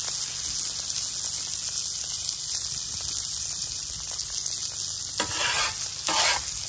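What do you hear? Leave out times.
Eggs sizzling on a hot Blackstone 17-inch propane griddle, with a metal spatula scraping and tapping on the flat-top plate as the eggs are broken up and scrambled.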